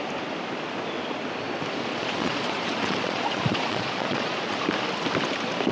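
Steady sound of flowing creek water, with footsteps on rock and gravel starting about two seconds in and growing more frequent, the sharpest steps near the end.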